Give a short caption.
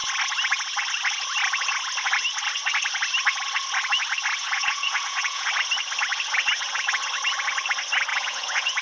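Dense night chorus of frogs and insects: fast, continuous ticking and trilling.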